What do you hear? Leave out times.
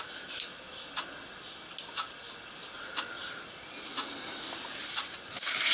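Small brass valve parts and a steel screwdriver being handled on a workbench: irregular light clicks and clinks of metal.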